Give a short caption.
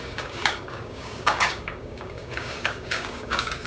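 Crinkling and rustling of a foil-and-plastic sheet-mask packet being handled and opened by hand: a scatter of short, irregular crackles over quiet room tone.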